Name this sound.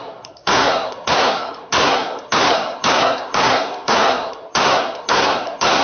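pistol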